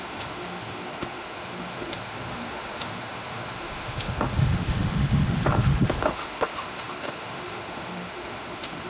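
Eating sounds: scattered small mouth clicks from chewing, then a cluster of sharp clinks and taps about four and a half to six and a half seconds in as a metal fork digs salad from a bowl. A faint steady hum runs underneath.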